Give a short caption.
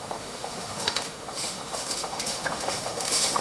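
Water boiling in a cooking pot as a bundle of thin wheat noodles is pushed down and stirred in, with scattered clinks of utensils and pot.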